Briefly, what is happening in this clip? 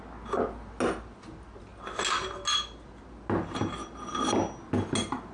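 Metal tools and puller parts clinking and knocking as they are handled and set down on a wooden workbench. A run of small clicks comes first.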